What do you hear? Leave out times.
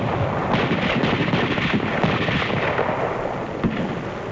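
Continuous battle gunfire, rifle and machine-gun shots packed close together with explosion noise.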